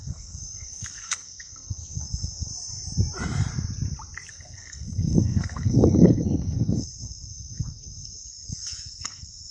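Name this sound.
water splashing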